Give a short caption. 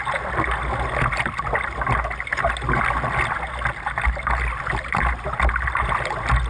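River water lapping and splashing against a kayak's hull close to the camera, with small splashes throughout.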